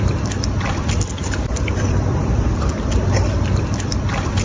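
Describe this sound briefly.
A dog paddling and splashing in a swimming pool: water slapping and splashing in quick irregular bursts, over a loud low rumble.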